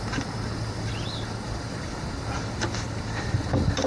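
Hand-handling noise at an outboard motor's oil fill cap and dipstick: a few faint clicks, then a cluster of louder knocks and clicks near the end, over a low steady hum.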